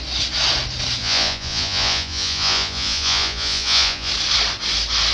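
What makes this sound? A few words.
rubbing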